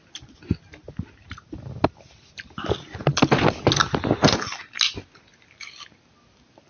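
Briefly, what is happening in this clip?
A person chewing and crunching on fruit close to the microphone. Small scattered mouth clicks come throughout.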